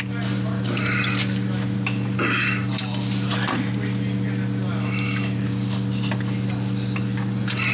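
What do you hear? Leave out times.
Scattered light metal clinks and taps as the rear axle retainer plate and its bolts are worked into place by hand. A steady low hum runs underneath throughout.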